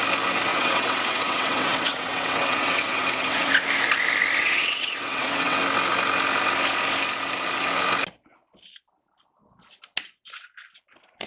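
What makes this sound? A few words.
power tool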